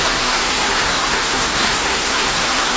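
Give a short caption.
Steady rain falling: an even, unbroken hiss of many drops.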